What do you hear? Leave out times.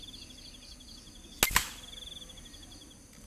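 Two sharp rifle shots.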